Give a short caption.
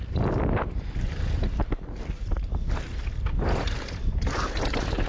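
Downhill mountain bike at speed on a dry dirt and loose gravel trail.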